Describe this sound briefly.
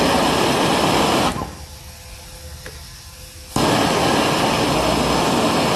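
Handheld gas torch flame burning with a steady hiss while it heats a shrink-fit tool holder.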